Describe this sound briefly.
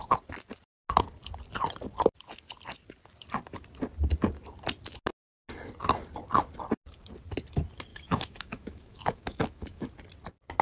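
Close-up crunching, biting and chewing of clay chunks.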